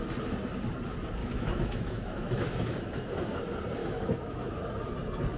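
Ghost-train car rolling along its track, a steady low rumble with light rattling and clicking from the wheels and car.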